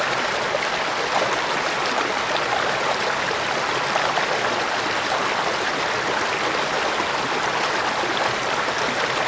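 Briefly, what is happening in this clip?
Fast-flowing creek water rushing steadily, picked up by a camera submerged in the pool.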